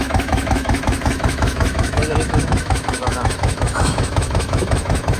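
Fishing boat's engine idling with a steady, fast chugging beat.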